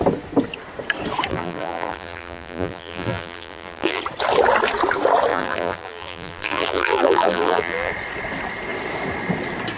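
Canoe paddling: a wooden paddle pulling through the river water, with two louder splashing, gurgling strokes in the second half.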